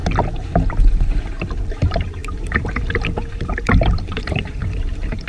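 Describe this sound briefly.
Muffled water sloshing and gurgling heard through a camera held underwater in a swimming pool.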